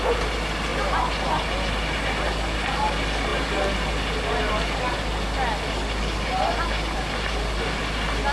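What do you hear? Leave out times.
Scale-model steam traction engine running steadily as it drives slowly along, with faint voices in the background.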